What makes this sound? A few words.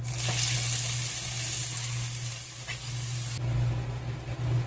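frying pan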